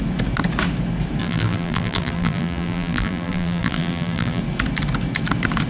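Computer keyboard being typed on: a run of irregular key clicks with short pauses, a line of code being entered.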